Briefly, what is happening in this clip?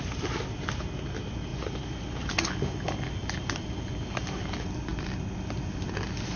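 Scattered crackles and crunches from plastic snack wrappers being handled and a crunchy dry-noodle snack being bitten, over a steady low room hum.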